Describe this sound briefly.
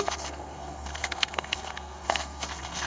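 A cat and a St. Bernard puppy play-fighting.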